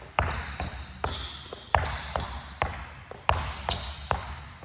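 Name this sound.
basketball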